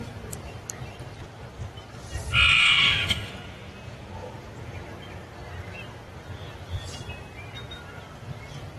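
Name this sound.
animal call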